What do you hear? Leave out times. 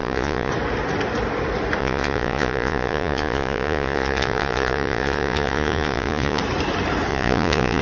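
Model train rolling past on its track, a steady rumbling rush of wheels and motor with faint ticks.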